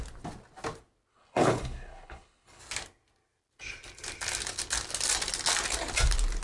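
Foil trading-card packs rustling and knocking as they are pulled from a Panini Prizm hobby box and squared into stacks on a table. From about three and a half seconds in, a foil pack is torn open with a long run of crinkling.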